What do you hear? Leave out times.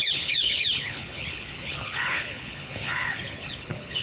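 Many birds chirping and calling in overlapping short high chirps.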